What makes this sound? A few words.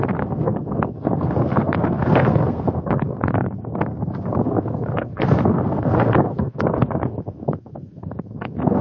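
wind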